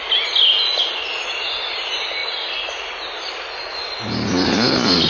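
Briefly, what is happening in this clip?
Birds calling over a faint steady hiss.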